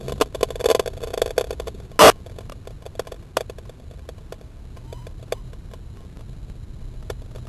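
Landed water rocket lying in grass, heard through its onboard camera's microphone: faint scattered clicks and crackles, with one loud, sharp click about two seconds in and a few smaller ones after it.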